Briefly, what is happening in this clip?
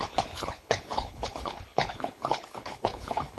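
Several horses' hooves clip-clopping at a walk on a wet tarmac road, a steady run of overlapping clops.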